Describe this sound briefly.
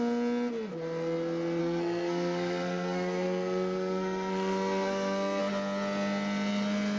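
TC 850 race car engine, heard from inside the car at full racing pace.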